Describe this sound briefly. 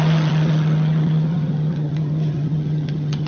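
Houseboat engine running steadily under way, a constant low drone heard from inside the cabin.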